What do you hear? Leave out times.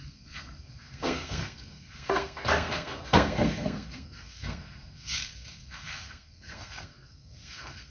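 Irregular rustling, scraping and knocking of household items being moved and handled, with footsteps.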